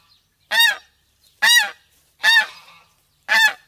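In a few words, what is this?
goose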